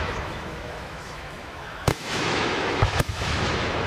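Aerial fireworks shells bursting: one sharp bang about two seconds in, then two close together about a second later, with a rushing hiss after the bursts.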